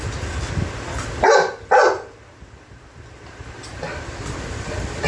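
French mastiff (Dogue de Bordeaux) barking during play: two loud barks half a second apart about one and a half seconds in, then a fainter one and another loud bark starting at the very end.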